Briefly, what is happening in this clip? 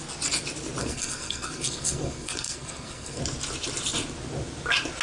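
Teeth being brushed with a disposable pre-pasted toothbrush: faint, irregular scratchy brushing strokes.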